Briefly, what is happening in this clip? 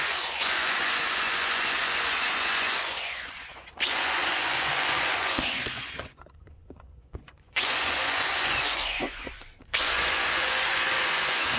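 Electric angle grinder running against a steel U-joint yoke, cleaning out the bores where the U-joint caps seat. It runs in four long bursts and winds down briefly between them.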